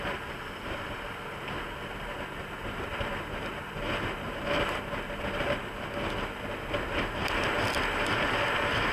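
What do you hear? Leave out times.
Riding noise of a Bajaj Pulsar RS200 motorcycle at highway speed: steady wind rush with the single-cylinder engine running underneath.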